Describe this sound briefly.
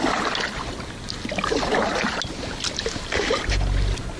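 Kayak paddle strokes.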